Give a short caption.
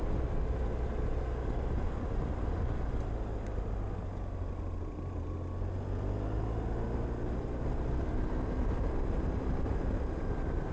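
BMW R1150GS boxer-twin engine running steadily under way, heard from on the moving bike.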